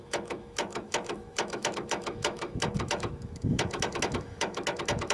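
Rapid, somewhat irregular clicking, about five or six clicks a second, from the starter circuit of a Case 1896 diesel tractor fed from a jump box. The starter does not crank, a sign that the starter is bad or seized.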